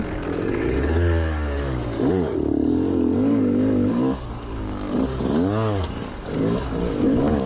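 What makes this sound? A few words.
dirt bike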